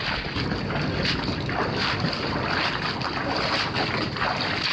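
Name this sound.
footsteps in water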